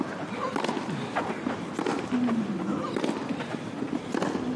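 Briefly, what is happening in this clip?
Tennis ball hit back and forth in a baseline rally on a grass court.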